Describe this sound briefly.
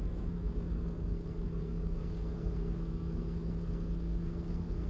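Stock 2019 Aprilia Tuono V4 1100 Factory's V4 engine heard onboard at speed under heavy wind noise: it holds steady revs for about two-thirds of the time.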